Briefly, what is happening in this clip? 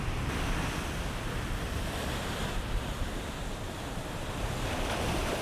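Heavy hurricane-driven surf breaking and crashing.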